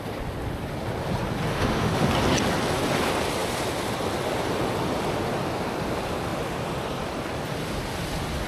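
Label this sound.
ocean waves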